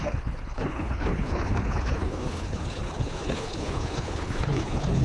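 Wind noise on the microphone over river water rushing past a kayak, with the splash of double-bladed paddle strokes.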